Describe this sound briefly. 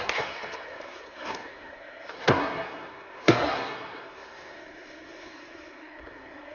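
Stainless steel pipe being handled on a pipe seaming machine.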